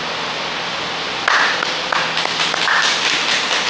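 Hands clapping: about five sharp claps roughly three a second, starting about one and a half seconds in, followed by a few fainter ones.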